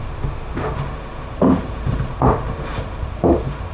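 Hard plastic magnetic card holders clacking together and against the table as they are gathered up and handled: three sharp clacks about a second apart.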